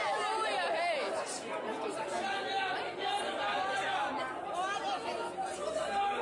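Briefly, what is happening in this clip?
Many voices talking over one another in a large, reverberant hall: a congregation in uproar.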